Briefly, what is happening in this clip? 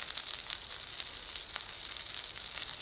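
Steak frying in hot fat in a cast-iron skillet: a steady crackling sizzle that eases slightly, broken by a few sharp ticks.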